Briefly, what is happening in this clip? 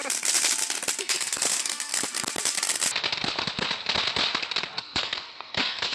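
Ground-level consumer fireworks going off: a dense, rapid crackle of many small pops that keeps up without a break.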